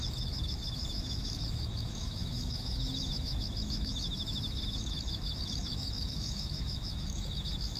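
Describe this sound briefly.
Chorus of many singing field insects: dense, overlapping high-pitched trills in two pitches that run on without a break, over a low steady rumble.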